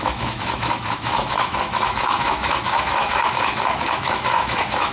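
Manual whisk beating instant coffee, sugar and cold water in a plastic tub: a steady rhythm of clicking, splashing strokes, about three a second, as the mixture is whipped towards dalgona foam.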